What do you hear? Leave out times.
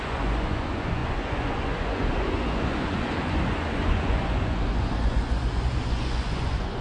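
Wind buffeting the microphone over a steady rush of road traffic on a wet road, with a low rumble.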